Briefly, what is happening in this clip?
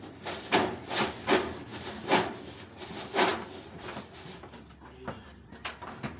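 Corrugated metal roofing sheet clattering and knocking as it is handled and pressed into place on a metal roof.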